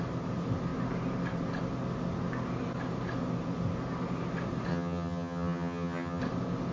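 Steady low electrical hum of room tone with faint light ticks scattered at uneven intervals.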